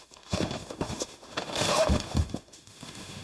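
Cardboard box of a headlight restoration kit being opened and unpacked by hand, with irregular rustling and crinkling of cardboard and packaging and a few light knocks as the contents are set down.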